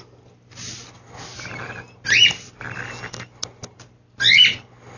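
Baby cockatiel chick calling: short raspy, breathy calls with two louder rising chirps, about two seconds in and about four seconds in. A few sharp clicks come between the chirps.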